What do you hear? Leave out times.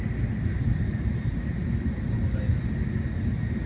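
Steady low rumble of a Hikari Shinkansen train running at speed, heard inside the passenger cabin.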